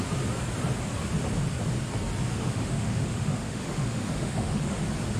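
Steady low rumble of a river-rapids raft riding up the ride's conveyor lift, with water rushing around it.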